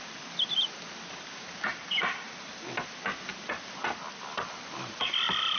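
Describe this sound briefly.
Hammer knocking on a split-bamboo floor: scattered taps.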